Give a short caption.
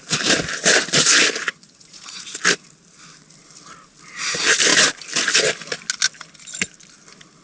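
Boots crunching on snow and slushy ice in three short bursts, with a few sharp clicks between them.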